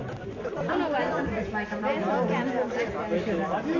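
Several people talking at once: unclear chatter.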